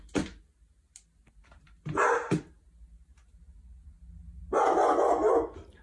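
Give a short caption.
Dog barking from out of view.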